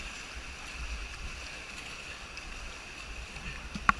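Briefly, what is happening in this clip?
Rushing whitewater of a river rapid heard from a kayak running it, a steady hiss of churning water with irregular low thumps.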